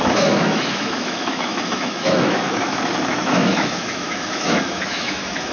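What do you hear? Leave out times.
LNER B1 class steam locomotive 61306 Mayflower pulling slowly away, with a steady hiss of escaping steam and regular light ticks.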